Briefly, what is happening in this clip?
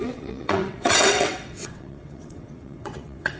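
A metal spoon clinking against a stainless steel mug of tea.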